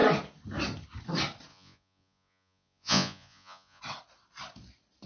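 Pug making short rough play noises with a slipper in his mouth: three in quick succession, a pause of over a second, then one louder one about three seconds in followed by a few fainter ones.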